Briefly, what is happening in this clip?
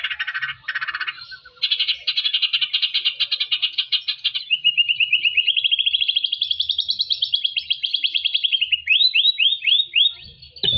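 White-rumped shama singing.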